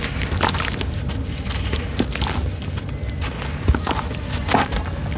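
Wet sand-cement lumps crushed and crumbled by hand over a basin of water: irregular soft crunches and gritty crackles, with one louder crunch about four and a half seconds in.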